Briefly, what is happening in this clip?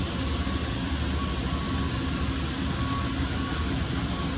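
Steady machine-shop background noise: an even rumble and hum of running machinery, with a faint short tone repeating now and then.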